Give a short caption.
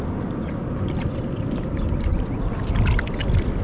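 Wind buffeting the microphone in the open.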